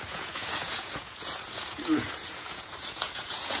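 Plastic packaging crinkling and rustling as it is handled and pulled out of a shipping box, in uneven bursts.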